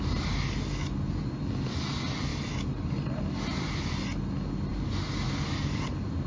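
Domestic cat purring, a steady low rumble, while a pet grooming brush is drawn through its fur. A hissy rasp comes and goes about every second and a half.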